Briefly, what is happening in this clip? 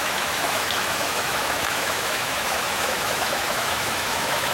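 Steady outdoor background hiss, an even rushing noise.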